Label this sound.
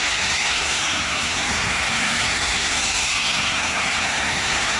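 rain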